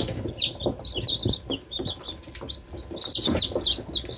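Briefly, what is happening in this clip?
A brooder full of newly hatched chicken chicks peeping: many short, high chirps overlapping at irregular intervals, with scattered soft taps.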